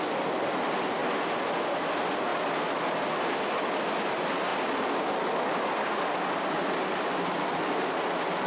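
An electric train passing over the tracks above, heard from the pedestrian underpass beneath them. It makes a loud, steady rush of wheels on rails that starts abruptly and falls away at the end.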